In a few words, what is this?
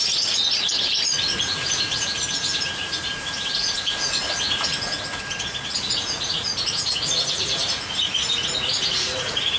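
goldfinch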